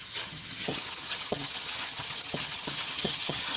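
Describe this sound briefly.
Sliced onions sizzling in hot oil in a black iron karahi, a steady frying hiss with occasional clicks and knocks.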